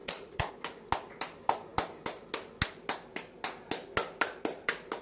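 Hands clapping in a steady, fast rhythm, about four sharp claps a second.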